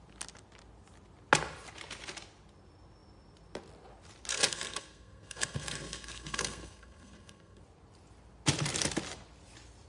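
Sneakers being handled and set down in their cardboard shoebox: four short bursts of rustling and crinkling, two of them opening with a sharp knock.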